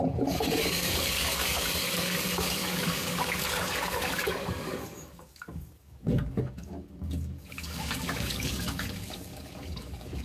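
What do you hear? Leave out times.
Tap water running as rice is washed by hand. The flow stops and starts a few times, with short knocks in the gaps.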